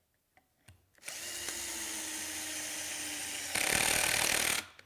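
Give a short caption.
Cordless drill driving a pocket-hole screw through a long driver bit into a clamped pocket-hole joint.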